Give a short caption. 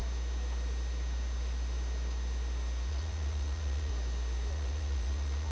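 A loud, steady low-pitched hum that doesn't change, drowning out everything else, with faint voices of two women talking underneath.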